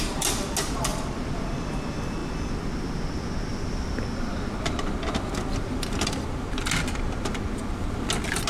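Sharp clicks and clacks from a locker-style vending machine's glass compartment, with a cluster near the end as the small glass door is unlatched and pulled open to take the item out. Underneath is a steady low background rumble.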